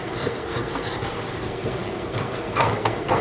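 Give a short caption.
Pencil scratching and shading on sketchbook paper in quick, uneven strokes, with three sharp ticks along the way and a faint steady hum underneath.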